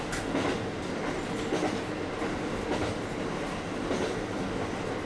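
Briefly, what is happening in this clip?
KiHa 40 series diesel railcar under way, heard from inside the car.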